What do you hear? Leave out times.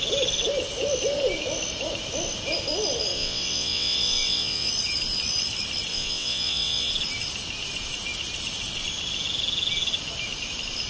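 An owl hooting.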